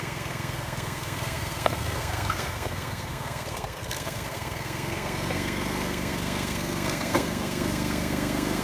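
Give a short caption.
Motorcycle engine running as the bike rides along a rough road, its pitch rising and falling with speed.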